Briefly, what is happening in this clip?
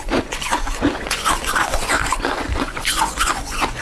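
Powdery frost ice being bitten and chewed: a dense, irregular run of crisp crunches, with a few louder bites.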